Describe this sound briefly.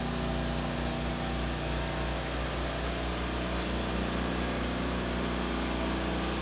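Woodland Mills HM130 bandsaw mill's petrol engine running at idle.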